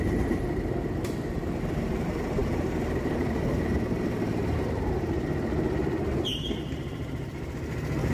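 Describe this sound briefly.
Go-kart engine being driven around a track, its pitch rising and falling as it revs up and backs off.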